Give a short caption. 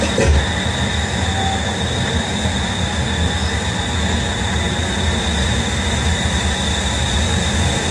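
Steady hiss of a night-vision camcorder's recording.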